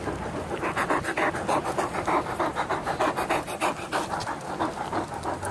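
Large dog panting close up, quick rhythmic open-mouthed breaths, strongest through the middle and easing off near the end.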